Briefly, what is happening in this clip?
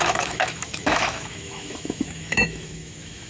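Ice pick stabbing and chipping a block of ice, with pieces of ice clinking against and into glass tumblers: a few sharp knocks and clinks.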